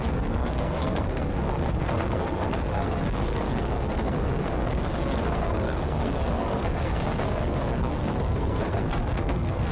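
Wind buffeting the microphone from a narrow-gauge train's open carriage window, loud and constant, over the rumble of the coaches running along the track.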